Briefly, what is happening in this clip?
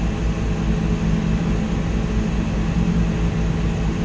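Steady low mechanical hum of a running machine, an even drone with a few constant pitched tones.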